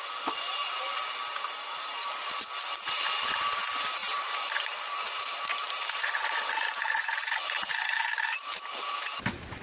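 Hand ratchet clicking rapidly as the bell-housing-to-oil-pan bolt is backed out, the clicking heavier in bursts near the end.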